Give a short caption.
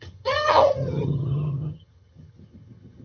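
Siberian husky 'talking': three drawn-out whining calls, the third longer and falling in pitch.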